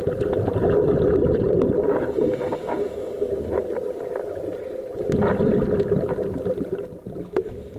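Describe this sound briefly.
Scuba divers breathing through regulators underwater.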